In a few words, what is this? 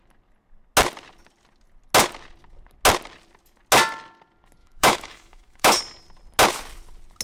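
handgun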